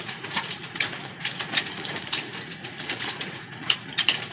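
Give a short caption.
Rain and hail pelting an RV's roof: a steady rush of rain with many sharp, irregular ticks of hailstones striking.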